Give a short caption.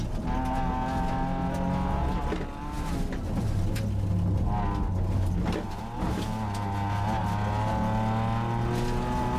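Rally car engine heard from inside the cabin, working hard on a gravel stage: its pitch climbs under acceleration and drops back at each gear change, over and over.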